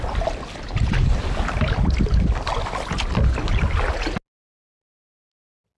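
Sea kayak under way on calm water: paddle strokes splashing, water sloshing along the hull, and wind rumbling on the microphone. The sound cuts off abruptly about four seconds in, leaving dead silence.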